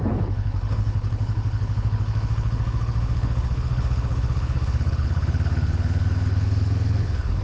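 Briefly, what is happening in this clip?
Honda motorcycle engine running steadily while riding along a road, heard from the rider's seat.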